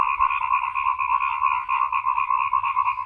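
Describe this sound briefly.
Dense chorus of many frogs calling together, a continuous fast pulsing at two pitches, one middle and one higher.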